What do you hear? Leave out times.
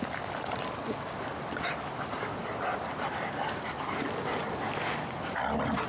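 Two dogs play-fighting, giving short yips and barks a few times.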